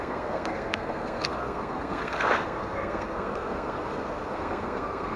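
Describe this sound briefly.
Steady rush of flowing muddy floodwater.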